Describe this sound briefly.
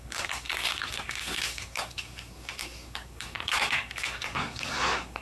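Small MRE creamer and sugar packets being handled and torn open.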